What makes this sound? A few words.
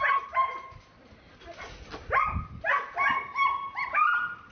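dog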